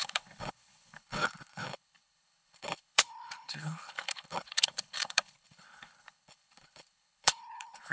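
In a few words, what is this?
air rifle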